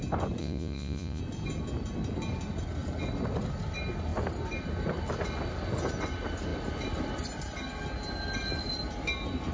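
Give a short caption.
EMD SD24 locomotive's turbocharged V16 diesel rumbling as it passes close by at low speed, with wheels clicking over rail joints and brief high squeals.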